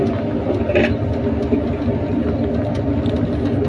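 Steady engine rumble and running noise of a small tourist road train, heard from its open-sided passenger carriage as it drives along, with light rattles.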